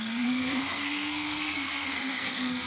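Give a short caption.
Electric concrete needle (poker) vibrator running, its handheld motor whining steadily through the flexible shaft.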